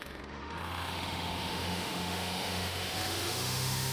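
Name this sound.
edger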